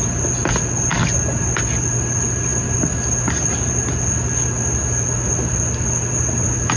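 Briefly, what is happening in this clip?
A continuous high-pitched insect drone of chirring crickets or cicadas over a low steady hum, with scattered light clicks of a metal spoon against a plastic dinner container.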